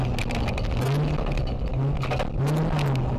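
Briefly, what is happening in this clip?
Race car engine heard from inside the stripped cabin during an autocross run, very loud, its pitch repeatedly climbing and falling as the driver accelerates, lifts and changes gear.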